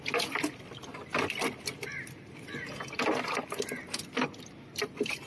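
Wet cast net being gathered and shaken out onto a plastic boat floor: its weighted lead line clinks and rattles in short bursts, several times, as the catch of small fish drops out.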